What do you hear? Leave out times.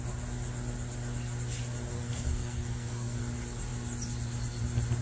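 Cessna 182R light aircraft flying overhead.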